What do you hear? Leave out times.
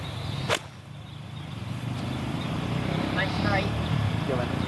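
A golf wedge striking the ball on a full stock wedge shot.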